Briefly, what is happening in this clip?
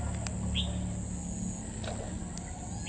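Insects keep up a steady high buzzing trill in long stretches with short breaks.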